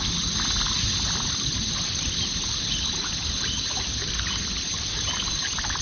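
Steady high-pitched chorus of insects, with faint trickling and lapping of river water around a drifting kayak.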